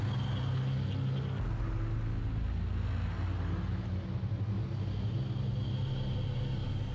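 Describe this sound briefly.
Busy road traffic: car and bus engines running steadily with a low rumble.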